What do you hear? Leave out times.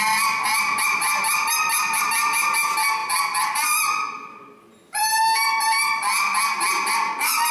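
Goose honks, blown on a goose call.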